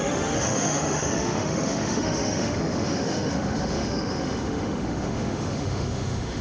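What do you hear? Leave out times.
Jet engine of a jet-powered land-speed car running at speed: a loud, steady rush of noise with a thin high whine that falls slowly in pitch as it goes.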